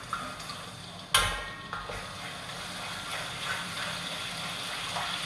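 Wooden spatula stirring a thick chili-and-tomato sauce in a steel wok, the sauce sizzling steadily on the gas flame. A single sharp knock about one and a half seconds in.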